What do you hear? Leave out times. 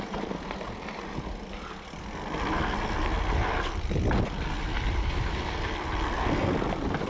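Wind rushing over the action camera's microphone as a Specialized Levo electric mountain bike rolls fast down a dirt trail, with tyre noise on the dirt and scattered clicks and rattles from the bike. The rush swells and fades with speed.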